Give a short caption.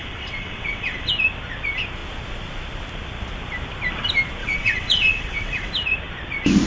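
Hooded oriole singing.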